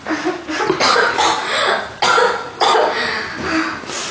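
A young woman coughing hard, about five harsh coughs with softer breathy moans between them, her throat and mouth burning from a super-hot chili chip.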